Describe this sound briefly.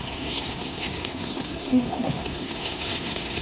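Flour-dusted boneless chicken breast pieces shallow-frying in oil in a pan: a steady, soft sizzle.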